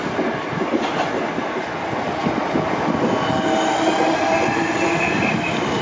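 Southeastern electric multiple-unit train running past along the platform, its wheels clacking over the rail joints. A steady electric whine joins in about three and a half seconds in.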